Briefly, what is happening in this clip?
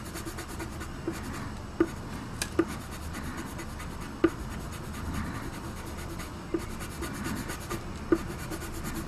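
Colored pencil shading on drawing paper: a steady scratchy rubbing of the pencil lead across the paper.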